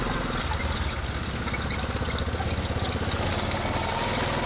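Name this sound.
car engine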